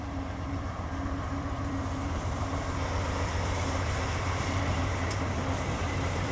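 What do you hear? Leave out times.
CSX mixed freight train passing.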